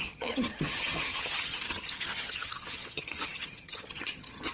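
Chewing of breaded chicken fries: small, irregular crunches and mouth clicks, fairly quiet.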